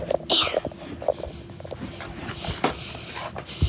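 Handling and movement noise as the camera is carried along: a few sharp clicks and knocks and a low thump near the end. About half a second in there is a short high squeal that falls in pitch.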